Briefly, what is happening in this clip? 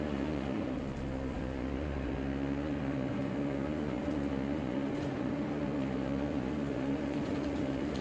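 Engine cooling fan of a Volvo B7TL double-decker bus, heard inside the upper deck, running with a steady hoover-like whine over the engine's rumble.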